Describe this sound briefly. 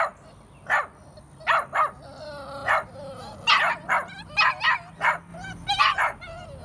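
A litter of young puppies yapping in short, sharp barks at irregular intervals, about twenty in all.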